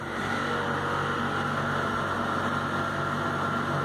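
Steam sterilizer's vacuum pump running during the pre-vacuum phase: a steady mechanical hum with a high whine, growing louder in the first half-second and then holding level.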